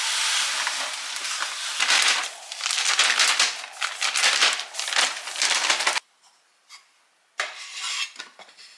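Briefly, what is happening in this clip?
A paper rice bag crinkling and rustling as it is opened and handled, with stretches of dry rice grains pouring in a steady hiss into a wooden rice storage box.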